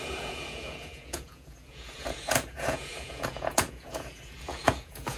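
A few faint scrapes and clicks, about one a second, from a box being handled and opened.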